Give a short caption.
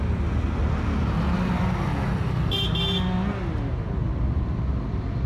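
Steady road traffic.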